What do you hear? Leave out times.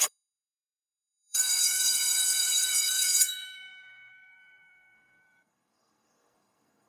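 An alarm-like bell ringing: a short, rapidly pulsing burst.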